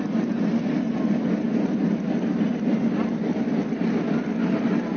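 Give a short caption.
Steady low rumble of ship engines, running evenly without change.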